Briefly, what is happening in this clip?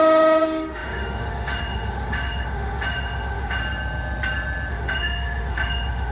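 New Jersey Transit PL42AC diesel locomotive sounding its horn in the grade-crossing pattern.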